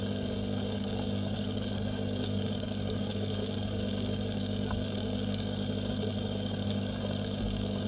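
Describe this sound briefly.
Steady low mechanical hum with a few faint ticks, heard through a camera submerged in a garden pond.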